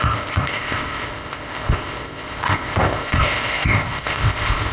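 Wooden rolling pin knocking and tapping against the countertop while pizza dough is rolled out: several short, sharp knocks, the loudest about four seconds in.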